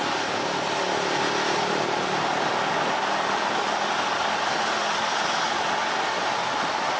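Military helicopter running on the ground close by, its turbine engines and turning main rotor making a steady, loud noise.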